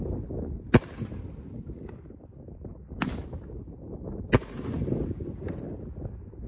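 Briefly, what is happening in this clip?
Pyro Diablo 'Croc Bite' 9-shot fireworks cake firing palm shells.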